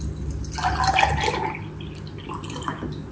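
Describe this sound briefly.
Pineapple juice poured from a carton into a plastic glass.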